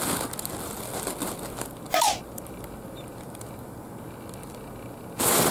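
Plastic shopping bag rustling faintly, then a loud burst of crinkling about a second before the end as a cat pounces on it. A short sharp noise with a brief falling tone comes about two seconds in.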